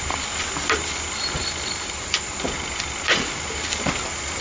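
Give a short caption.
Scattered metal clicks, knocks and clinks as a small engine's dipstick tube and other parts are handled and pulled out by gloved hands.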